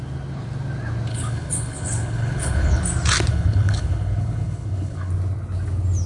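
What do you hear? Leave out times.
Birds chirping with short high calls scattered through, over a steady low rumble.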